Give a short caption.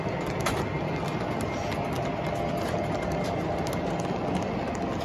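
Model freight train rolling past on the track: a steady rumble of metal wheels on rail under a faint hum, with scattered clicks as the cars cross rail joints.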